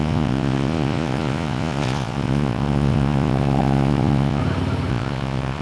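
The rider's own motorcycle engine running steadily under way, a low even drone with road and wind noise; the sound swells a little about four seconds in.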